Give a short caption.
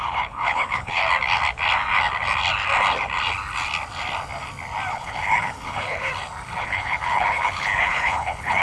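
A flock of greater flamingos calling.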